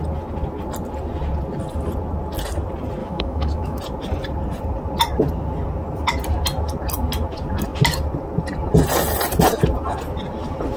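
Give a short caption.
A metal spoon clinking and scraping against a ceramic bowl at scattered moments, with soft chewing of rice porridge, over a low steady hum.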